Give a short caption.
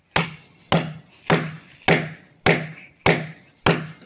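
Club hammer driving a steel chisel into a cement-plastered wall.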